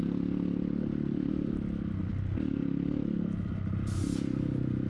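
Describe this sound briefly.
Honda CRF150L trail bike's single-cylinder four-stroke engine running under load, its pitch rising and falling as the throttle opens and closes. Clattering and scraping of the bike over rough, muddy trail.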